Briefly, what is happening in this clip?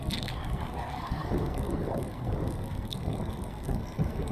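Riding a bicycle through city traffic, heard from a camera on a moving bike: a steady low rush of wind and road noise.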